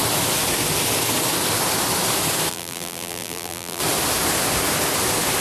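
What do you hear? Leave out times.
Waterfall running: a steady, even rush of falling water with no change in level.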